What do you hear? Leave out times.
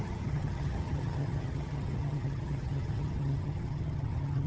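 Car cabin sound while driving in rain.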